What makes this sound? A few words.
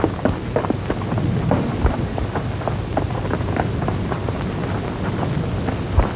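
footsteps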